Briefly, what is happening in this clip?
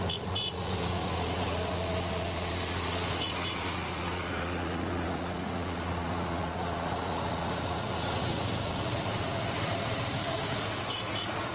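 Tractor engines running steadily, a constant low engine hum, as classic tractors drive along the road toward the listener.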